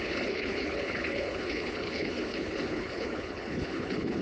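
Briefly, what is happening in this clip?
Passenger train rolling slowly away through a railway yard: a steady rumble with faint clicks from the wheels and track.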